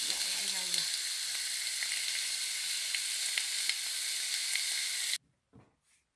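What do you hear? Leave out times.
Slices of wild boar shoulder loin and green onion sizzling in rendered boar fat in a sukiyaki pan, stirred with cooking chopsticks: a steady frying hiss with small crackles.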